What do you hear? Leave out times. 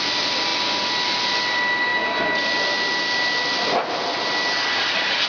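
Grinding ball production line machinery running: a loud, steady hiss with a constant high whine.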